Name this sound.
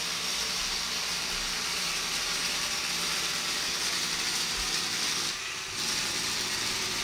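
hiss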